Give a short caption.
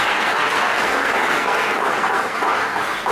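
Audience applauding.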